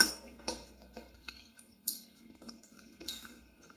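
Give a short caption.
Metal parts of a Tormek knife jig being unscrewed, taken apart and set down: scattered clicks and knocks of metal on metal and on a plastic mat over a wooden table.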